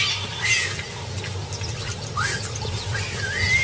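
Baboons giving a few short high calls, each bending up or down in pitch, the last one rising and then held, over a low steady hum.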